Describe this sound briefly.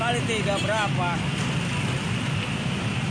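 Dense road traffic of buses and motorbikes running steadily.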